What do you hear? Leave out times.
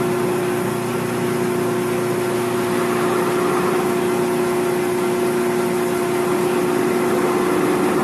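Metal lathe running steadily with a steady hum from its drive.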